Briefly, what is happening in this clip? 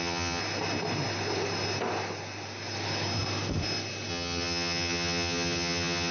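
Steady machine hum and hiss with a low drone and two constant high whines.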